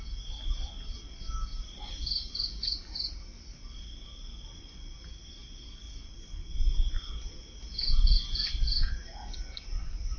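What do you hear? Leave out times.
Crickets calling at night: one holds a steady high trill that breaks off now and then.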